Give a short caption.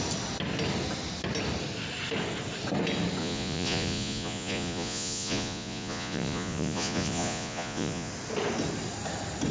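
Construction-site noise: a steady hiss under frequent short knocks and clanks.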